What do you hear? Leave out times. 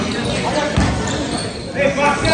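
A basketball bouncing on a hardwood gym floor during a game, with scattered voices of players and spectators echoing in the gym.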